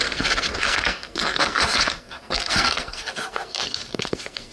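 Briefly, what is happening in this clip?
A paper envelope being torn open and the printed leaflets inside pulled out, paper crinkling and rustling in irregular bursts.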